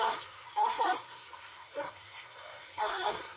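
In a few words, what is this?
woman moaning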